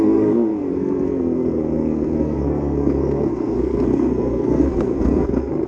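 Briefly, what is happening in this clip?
Enduro dirt bike engine heard up close from on the bike, its revs rising and falling over and over as it is ridden hard, with short knocks and rattles from the bike over rough ground.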